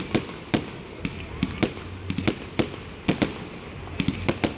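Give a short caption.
Aerial fireworks bursting in the sky.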